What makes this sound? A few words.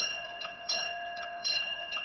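crossing bell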